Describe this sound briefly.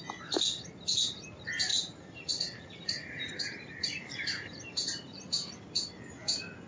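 Indian palm squirrel chirping.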